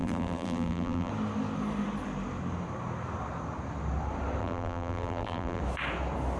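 A pool shot: a light click of the cue tip on the cue ball about 5.1 s in, then, about half a second later, a louder, sharp click of ball striking ball that rings briefly. A low steady hum runs underneath.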